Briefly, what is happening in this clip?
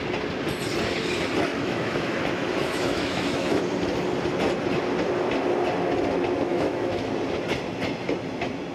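Electric multiple-unit train, JR West Okayama depot set B13, approaching and passing: wheels click over the rail joints with a running hum.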